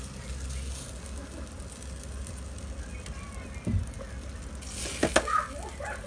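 Chicken pieces sizzling on the wire rack of a portable tabletop grill over a steady low rumble. There is a dull thump about four seconds in, then a quick run of sharp clicks and short higher sounds about five seconds in.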